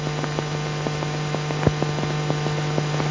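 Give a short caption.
Steady electrical hum with faint, evenly spaced ticks, the background noise of an old analogue tape or film soundtrack transfer.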